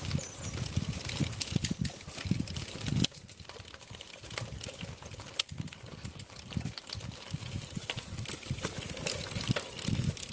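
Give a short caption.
Wind buffeting the microphone while riding a bicycle: an uneven, gusty rumble with scattered sharp clicks and knocks from the bike.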